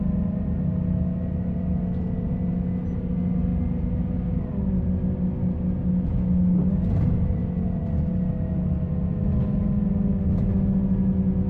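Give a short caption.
Scania K270UB bus's five-cylinder diesel engine running under way, heard inside the passenger saloon near the rear: a steady drone whose pitch rises and falls as the bus accelerates and slows.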